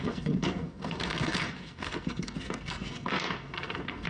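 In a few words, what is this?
playing cards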